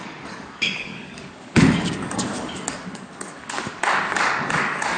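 A table tennis ball struck with a sharp ringing ping about a second in, then a sudden loud shout in the hall followed by a run of quick claps as the point ends.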